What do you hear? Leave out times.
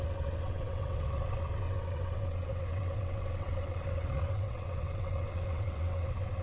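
JCB 3DX backhoe loader's diesel engine running steadily as the front loader bucket pushes and levels soil.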